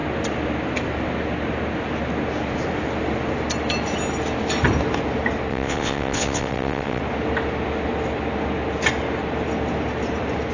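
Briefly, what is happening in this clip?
Scattered metallic clicks and clinks of new front brake pads and their metal clips being handled and seated in the caliper bracket of a 2015 Subaru Legacy.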